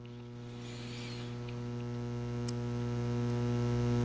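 Electrical mains hum: a steady low buzz that grows steadily louder across the pause.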